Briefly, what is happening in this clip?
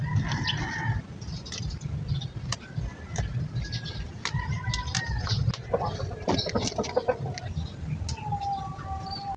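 Chickens clucking faintly on and off, with a few sharp clicks.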